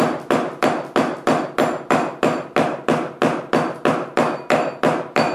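Rawhide mallet striking a silver ring on a steel ring mandrel in even blows, about three a second, with a faint metallic ring after each; the blows stop near the end. The hammering stretches the soldered silver band up in size and trues it round.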